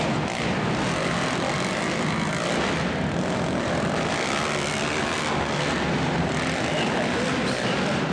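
Several quad ATV engines racing together, a loud steady buzz of overlapping engines at race throttle, heard inside an indoor arena.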